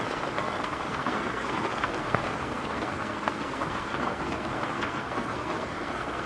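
Steady rain falling, faint and even, from a rain-sound background track.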